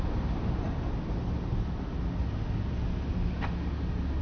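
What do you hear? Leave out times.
City street ambience in the rain: a steady rumble of traffic and tyres on wet roads, with snatches of passers-by's voices.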